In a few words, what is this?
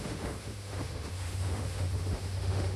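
long-tail boat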